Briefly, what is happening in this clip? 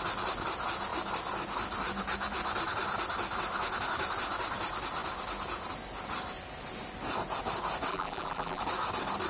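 Cotton swab rubbed quickly back and forth over drawing paper, blending graphite pencil shading: a faint, fast scratchy rubbing that breaks off briefly a few times.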